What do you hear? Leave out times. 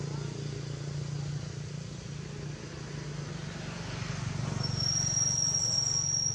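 Engine noise from passing traffic, a low hum that swells and fades several times.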